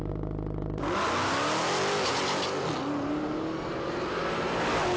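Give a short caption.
2018 Dodge Challenger SRT Demon's supercharged 6.2-litre Hemi V8 idling steadily.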